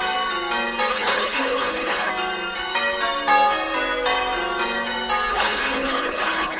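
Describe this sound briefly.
A peal of church bells ringing, many bells struck one after another in a rapid, steady sequence with their tones overlapping.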